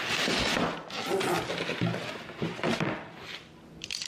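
Cardboard shipping box being opened by hand: the lid and flaps scraping and rubbing, with two sharp knocks, one just under a second in and one about three seconds in, then a few faint clicks as it quiets.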